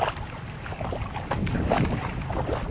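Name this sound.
footsteps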